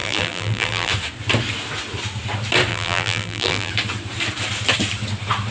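Hands and feet slapping and thudding on a tiled floor during burpees: a sharp impact about once a second, the loudest a little past the middle, over a low steady hum.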